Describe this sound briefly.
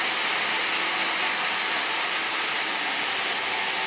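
Steady machinery noise on the floor of an optical fibre drop cable production line.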